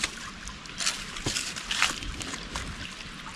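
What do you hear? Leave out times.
Water trickling steadily, with a fine crackling hiss.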